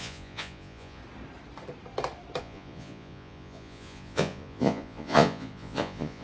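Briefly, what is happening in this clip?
Crisp toasted bread cubes being gathered off a parchment-lined metal baking tray and dropped into the plastic bowl of a Tefal mini chopper: irregular light clatters and rustles.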